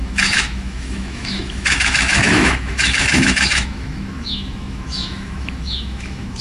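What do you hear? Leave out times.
Cardboard box crackling and scraping as a tiger bites, noses and pushes it, in several short noisy bouts.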